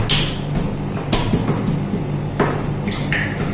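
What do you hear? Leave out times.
Slime being kneaded and pressed by hand on a tabletop: faint, irregular squishes and sticky clicks.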